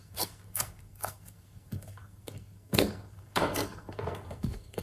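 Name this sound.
slime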